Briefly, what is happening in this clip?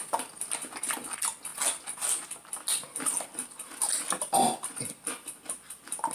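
People crunching and chewing whole pickles as fast as they can, close to the microphone: a dense, irregular run of wet crunches and mouth clicks.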